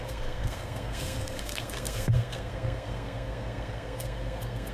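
A foil trading-card pack wrapper crinkling and cards being handled, light rustles and scrapes, with a single thump about two seconds in.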